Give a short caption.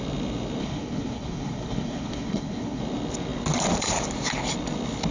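Light handling noise from a rubber hot water bottle and its plastic packaging being touched.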